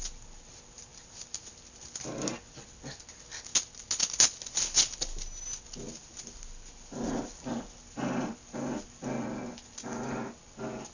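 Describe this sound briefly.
Five-week-old puppies play-fighting.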